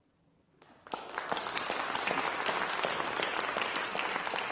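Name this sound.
audience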